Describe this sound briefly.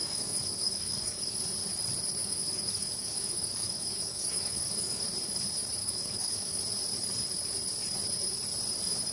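Richpeace automatic sleeve-making machine running steadily: a constant high-pitched whine over an even mechanical hum.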